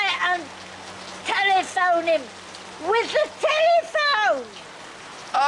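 Steady rain falling, with a raised voice calling out in several short bursts over it.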